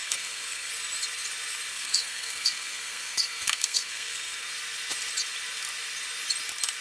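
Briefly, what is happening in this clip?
Scattered small clicks and rustles of wires being handled and a wire stripper being worked, over a steady hiss with a faint steady tone.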